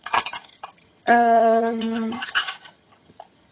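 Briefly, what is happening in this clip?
Light clicks and clatter of plastic lipstick tubes and lip pencils being handled and set down against a clear acrylic makeup organizer, a few separate knocks.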